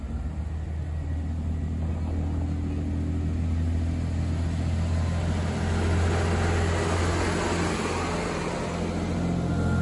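Class 166 diesel multiple unit running into the platform: its underfloor diesel engines drone with a steady low tone and the wheels rumble on the rails, getting louder as the carriages draw level. A thin high squeal comes in near the end.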